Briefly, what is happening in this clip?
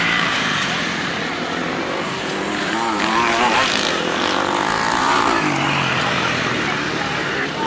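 Several off-road enduro motorcycles revving and running through a dirt corner one after another.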